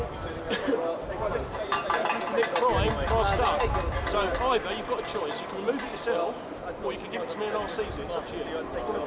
G20 meltdown protest police barricade